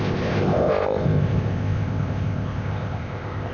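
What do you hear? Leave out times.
A North American SNJ-4's Pratt & Whitney R-1340 nine-cylinder radial engine and propeller run loud and steady as the plane makes a low pass.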